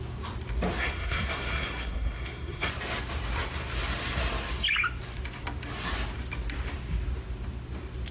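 Budgerigar giving one short, high chirp about four and a half seconds in, among faint rustles and clicks as it moves on its perch, over a low steady room hum.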